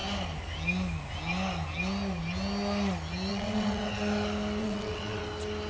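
Electric motor and propeller of an aerobatic RC plane whining in flight, the pitch rising and falling about twice a second as the throttle is worked, then holding steady from about halfway through.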